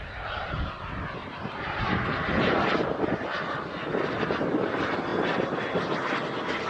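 Model jet turbine of a 1:4 scale Yak-130 RC jet flying overhead, a steady rushing jet noise that grows louder over the first couple of seconds as the plane comes closer, then stays loud.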